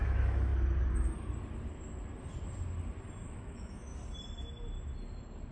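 Street traffic: a heavy vehicle's low engine rumble is loud at first and falls away about a second in, leaving a steady, quieter traffic noise.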